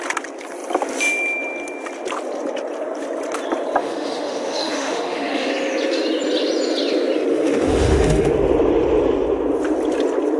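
Water sloshing and splashing with the rustle and patter of a wet cast net being shaken out into a plastic tub of caught tilapia. Scattered small knocks run through it, and a deeper rumble comes in about two-thirds of the way through.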